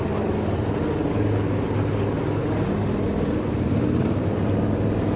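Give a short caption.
Harley-Davidson V-Rod's V-twin engine running steadily while riding, its revs rising and falling briefly four or so times with throttle changes or gear shifts.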